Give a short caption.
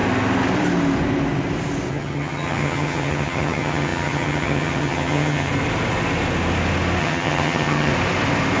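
Fire truck engine running under way, heard from inside the cab, its note rising and falling as it pulls along the road.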